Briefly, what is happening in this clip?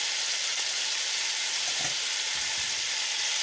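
Diced bacon, onion and carrot sizzling steadily in a frying pan.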